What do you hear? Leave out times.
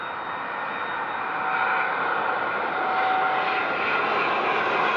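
Boeing 787-9 Dreamliner's Rolls-Royce Trent 1000 turbofans on final approach with landing gear down.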